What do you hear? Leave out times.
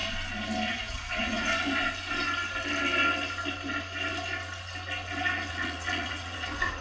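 A toilet flushing.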